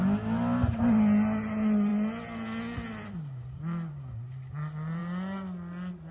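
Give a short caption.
Rally car engine revving hard under throttle on a gravel stage.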